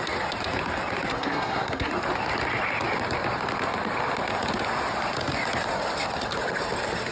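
Model freight train rolling past close by: a rapid, irregular clicking and clatter of the cars' wheels on the track over steady background noise.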